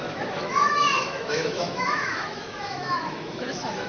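Children's voices talking, with no clear words.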